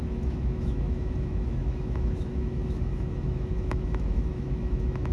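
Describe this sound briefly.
Cabin noise of an Airbus A321neo taxiing, heard from a window seat: its Pratt & Whitney geared turbofans running at low taxi power give a steady low rumble with a constant hum on top.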